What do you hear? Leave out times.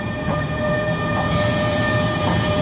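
EP20 electric locomotive hauling a passenger train past at close range, with a steady whine of several pitches.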